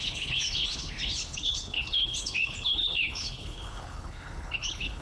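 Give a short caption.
Songbirds singing in bursts of quick twittering phrases separated by short pauses, over a faint low rumble.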